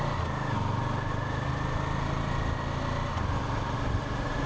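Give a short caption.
Honda CBR500R's parallel-twin engine pulling away from a standstill.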